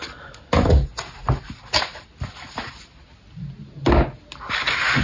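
Handling noise as a strip of lace is laid over a small handmade paper notebook on a cutting mat: a series of light knocks and taps, the loudest about four seconds in, followed by a short rustle.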